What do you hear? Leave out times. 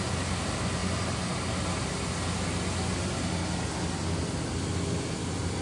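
Oxy-fuel cutting torch hissing as it cuts through steel well casing, over a steady drone of rig machinery.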